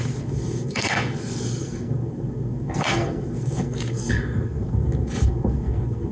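Wax crayons clicking and clattering against each other and the tabletop as a hand picks through a loose pile of them: several separate sharp clicks, the loudest a double clack about half a second in, over a low steady room hum.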